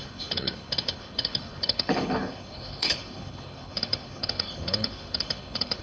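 Poker machine clicking: quick light ticks in small groups of two or three, with one sharp louder click about halfway through.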